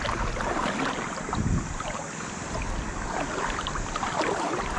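Water lapping and sloshing, with wind on the microphone and scattered light clicks.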